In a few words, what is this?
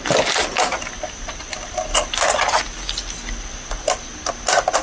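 terminal block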